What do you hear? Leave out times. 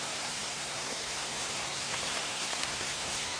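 Steady hiss of water.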